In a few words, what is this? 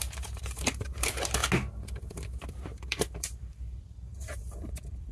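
card sleeve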